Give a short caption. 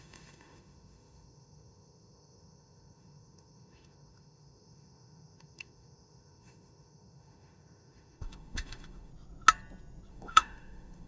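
Insects chirring steadily in a high-pitched drone, with scattered faint clicks and rustles.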